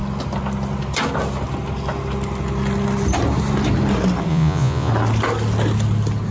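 Miller rear-loader garbage truck running at a standstill, a steady low drone that drops in pitch a little past halfway and settles lower. Three sharp knocks sound over it, about two seconds apart.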